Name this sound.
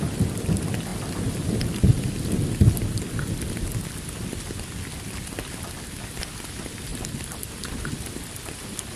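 thunderstorm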